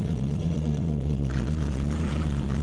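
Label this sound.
engine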